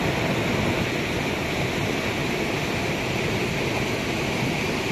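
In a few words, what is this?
rushing water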